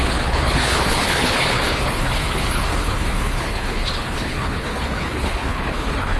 Sec, Yuanshan Rd., Yuanshan Township - walking on the Road
walking on the Road, Traffic Sound, Various shops sound
Sony PCM D50+ Soundman OKM II
Yuanshan Township, Yilan County, Taiwan